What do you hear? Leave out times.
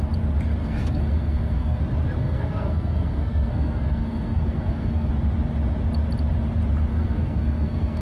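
Cabin noise inside an Embraer ERJ 145 regional jet on descent: a steady low rumble from its rear-mounted turbofan engines and the airflow, with a constant hum over it.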